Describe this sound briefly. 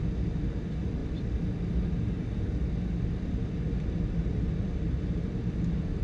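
Steady in-flight cockpit noise of a Cessna Citation V: the drone of its twin Pratt & Whitney Canada JT15D turbofans mixed with the rush of air over the airframe, carrying a steady low hum.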